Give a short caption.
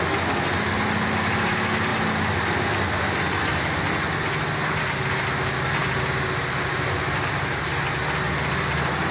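Truck engine running steadily with road and cab noise, heard from inside the cab while descending a steep gravel road.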